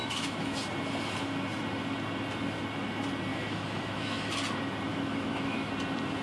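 Steady hum and rumble inside a moving cable car cabin, with a low, even drone and a couple of brief hisses, one near the start and one a little past halfway.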